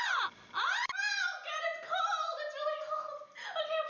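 A woman shrieking as mayonnaise is squeezed onto her head: high screams that rise and fall, about a second apart, for the first second. She then breaks into squealing laughter.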